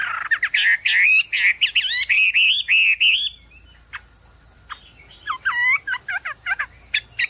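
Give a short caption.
Chinese hwamei (Garrulax canorus) singing: long, loud runs of rapid, varied whistled notes that glide up and down, broken by a few short pauses.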